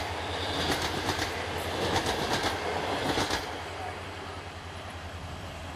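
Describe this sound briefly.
CFR Class 65 'GM' diesel-electric locomotive passing with a passenger train.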